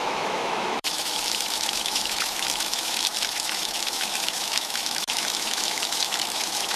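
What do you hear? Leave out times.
Small waterfall splashing onto rocks and into a shallow pool, a steady hiss like rain.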